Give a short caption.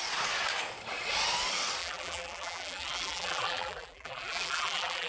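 Brushless MJX Hyper Go 14303 RC rally car driving and sliding on dusty concrete: its tyres give a scrubbing hiss that swells and fades several times as it passes and turns.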